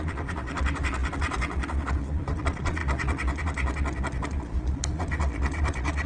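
A coin scraping the scratch-off coating of a paper lottery scratch card in quick, continuous back-and-forth strokes.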